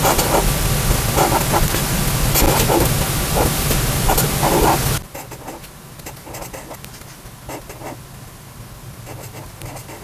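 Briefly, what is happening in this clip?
Felt-tip marker nib scratching across grid paper in quick short strokes as letters are written by hand.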